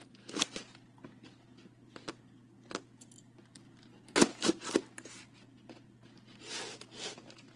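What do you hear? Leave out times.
Packing tape being cut with scissors and peeled off a cardboard box: irregular crinkling and tearing of tape and paper, broken by a few sharp clicks.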